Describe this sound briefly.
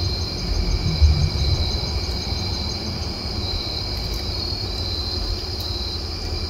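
Crickets trilling steadily in a high, even chorus.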